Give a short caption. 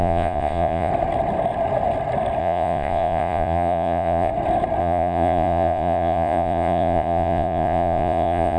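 Wind and road rumble on the microphone of a bicycle-mounted camera while riding: a steady rush with a constant droning note.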